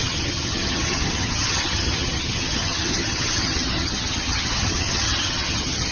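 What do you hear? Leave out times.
Steady hiss of a compressed-air paint spray gun, with a low rumble underneath.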